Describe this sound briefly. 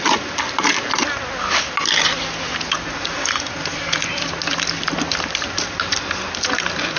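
A spoon stirring and scraping a wet chili, garlic and sauce mix in a wooden mortar.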